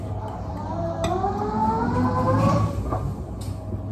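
A table knife clinking lightly against a plate a couple of times while butter is spread on bread slices. A faint voice, slowly rising in pitch, sounds in the background.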